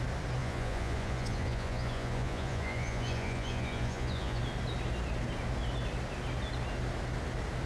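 Riverside outdoor ambience: a steady low rumble and hiss, with faint small-bird chirps from about one to six seconds in and a single soft click about a second in.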